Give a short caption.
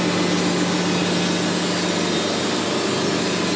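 Wood-Mizer LT70 band sawmill running steadily while sawing a log, a continuous mechanical drone with an even engine hum underneath.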